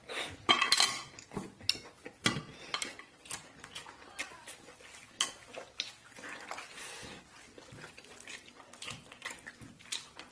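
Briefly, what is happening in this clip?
Close-up eating sounds: chewing and mouth noises, with utensils clicking against dishes at irregular moments.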